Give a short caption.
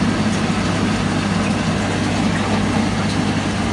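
Aquarium pump running with a steady low hum.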